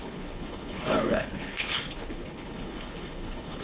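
A metal fork clinks twice against a plate just before two seconds in, with a faint murmur of a voice a moment earlier.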